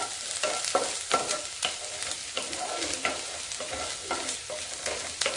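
Chopped onions sizzling steadily in hot mustard oil in a nonstick kadhai. A wooden spatula stirs them, its strokes against the pan scraping or tapping about every half second.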